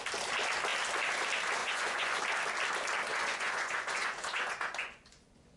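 Audience applauding in a lecture hall, starting suddenly and dying away about five seconds in.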